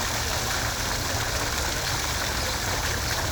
Mannheim, Deutschland - Brunnen beim ehem. Andechser
Stadt, Brunnen, Wasser, Urban
Baden-Württemberg, Deutschland, 4 June 2022